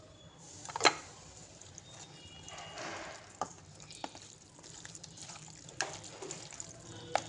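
A hand squishing and kneading wet marinated chicken with cornflour in a plastic tub, with irregular sharp clicks and knocks; the loudest knock comes about half a second in.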